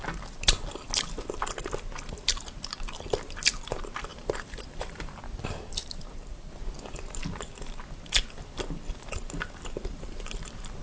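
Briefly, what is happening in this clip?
Close-miked eating sounds of Korean snack food, mainly tteokbokki rice cakes: steady chewing and biting with many small sharp, wet clicks and occasional crunches.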